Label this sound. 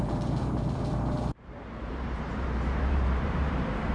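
ambient rumble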